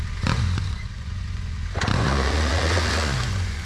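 Adventure motorcycle engine blipped once, then revved up about two seconds in and held for about a second while the rear tyre spins on loose dirt with a hiss of spraying grit, then the revs drop away. This is the rear-wheel spin of an elephant (pivot) turn.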